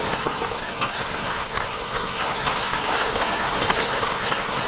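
A dense mass of fish thrashing at the water's surface in a feeding frenzy: a steady churning of many small splashes.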